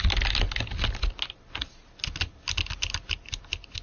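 Computer keyboard being typed on: faint, quick, irregular clicking.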